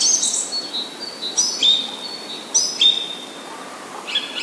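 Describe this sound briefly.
A chorus of small songbirds: overlapping chirps and whistled calls.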